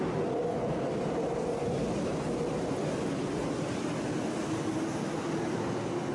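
Kintetsu electric train running out along the station platform: a steady loud rumble of wheels on rail with a humming motor tone that drifts slowly in pitch.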